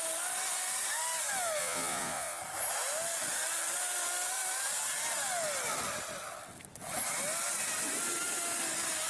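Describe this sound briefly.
Ryobi 14-inch 40-volt brushless battery chainsaw cutting through a spruce log, its motor whine sagging and rising in pitch again and again as the chain works through the wood.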